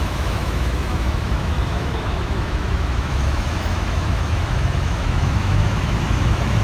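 Steady low rumble of a moving open-top double-decker bus, with its engine and road noise mixed with street traffic, heard from the open upper deck.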